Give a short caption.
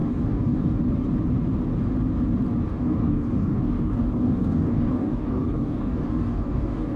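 A car driving at road speed: a steady rumble of tyre and engine noise.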